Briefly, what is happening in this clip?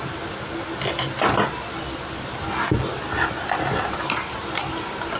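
Clear plastic blister packaging crinkling and clicking as it is slid out of a cardboard box and handled.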